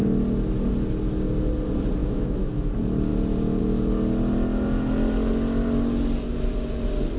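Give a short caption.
Car engine heard from inside the cabin while lapping a race track.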